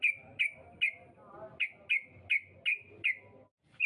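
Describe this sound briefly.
Yellow-vented bulbul giving its sharp, repeated 'cuk cuk' calls. The short notes come in quick runs of three to five, each note dropping slightly in pitch, with brief pauses between runs.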